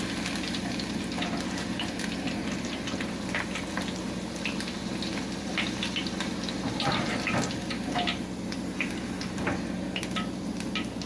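Chicken pieces deep-frying in hot oil, sizzling steadily with many scattered crackles and pops, while a wire strainer scoops them out of the oil.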